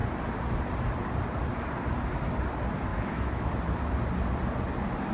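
Steady low rumble and hiss of distant traffic, with no single event standing out.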